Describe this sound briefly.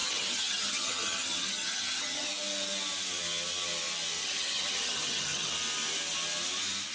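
Small cut-off wheel grinder cutting through the steel sheet metal of a 1978 Ford F-150 cab corner: a loud whine over a hiss of grinding, its pitch sagging and recovering as the wheel bites into the metal.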